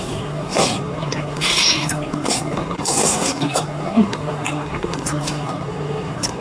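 Close-miked mouth sounds of eating a cooked prawn dipped in sauce: scattered wet smacks and clicks, with two brief slurps around one and a half and two and a half seconds in, over a steady low hum.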